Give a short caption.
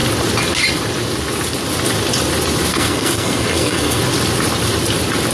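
Pieces of milkfish and sea fish frying in hot oil in a pot, with a steady sizzle throughout.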